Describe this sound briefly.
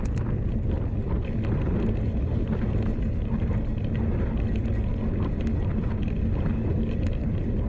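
A Specialized Enduro Comp mountain bike descending a dirt and gravel trail at speed: wind buffets the on-bike camera's microphone with a steady rumble, and the knobby tyres roll over loose stones amid frequent clicks and rattles from the bike.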